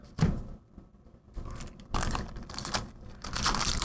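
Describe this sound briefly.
Trading cards being handled and set down on a playmat with small clicks and taps.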